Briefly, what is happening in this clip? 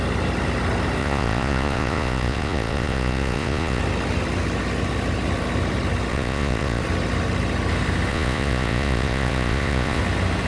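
A parked ice cream truck's motor running: a steady drone with a low hum and a faint high whine.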